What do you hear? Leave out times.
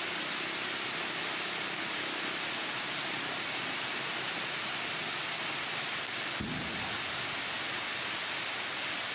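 Heavy, steady rain falling through the forest canopy.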